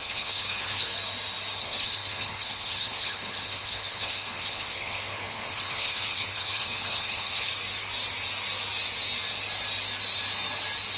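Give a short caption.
TIG (argon) welding arc hissing steadily as a root pass is laid on low-temperature steel pipe, with a low hum underneath.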